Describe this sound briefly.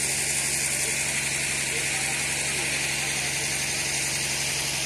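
Steady mechanical hum with a low drone, like an engine running at idle, with faint voices behind it.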